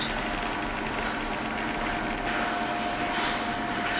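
Steady mechanical hiss with a constant hum tone, the kind of sound a ventilation fan makes, with a brief high ringing near the end.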